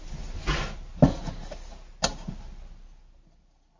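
A phone being handled and set down: about three light knocks with rustling between them, dying away near the end.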